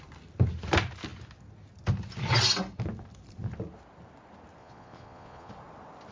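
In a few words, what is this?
thunks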